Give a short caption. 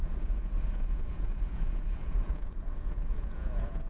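Road and engine noise heard inside a moving car's cabin: a steady low rumble.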